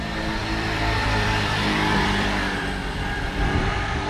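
Small motor scooter with a box on the back riding past close by, its engine getting louder to a peak about two seconds in and then fading as it goes by; a car follows behind it.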